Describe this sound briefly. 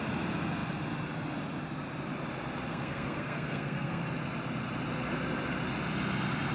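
New Holland T7.230 tractor's six-cylinder diesel engine running steadily under load while it pulls a loaded manure spreader, with a whine that glides up and down in pitch over the engine note.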